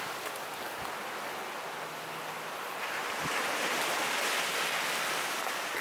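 Ocean waves washing and wind, an even wash of sea noise that swells for a couple of seconds about halfway through.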